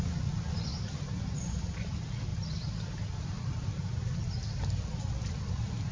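Outdoor ambience: a steady low rumble, with short high chirps every second or two and a few faint clicks.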